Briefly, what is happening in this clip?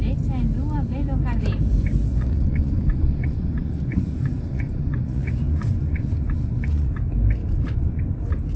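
Car interior: steady low engine and road rumble of a car driving slowly through city streets, with voices talking at times.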